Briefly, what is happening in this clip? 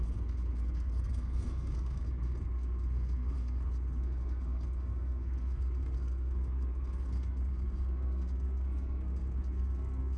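Steady low engine and road drone heard inside a moving camper van's cab, with small rattles and jingling from loose items.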